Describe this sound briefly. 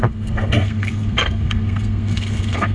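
Scattered metallic clicks and clinks as change gears are handled and fitted on a Myford Super 7 lathe's gear train and a stud nut is tightened with a spanner.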